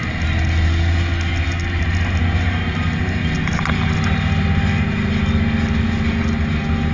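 JCB Fastrac 1135 tractor's diesel engine running as the tractor drives along, a steady low drone that gets a little louder about half a second in. A single sharp click sounds about three and a half seconds in, and the sound cuts off suddenly near the end.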